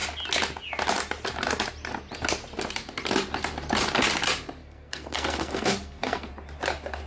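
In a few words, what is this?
toy, plastic packaging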